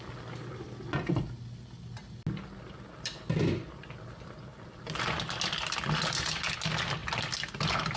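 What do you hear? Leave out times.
Mussels steaming and sizzling in a hot pan while a wooden spatula stirs them.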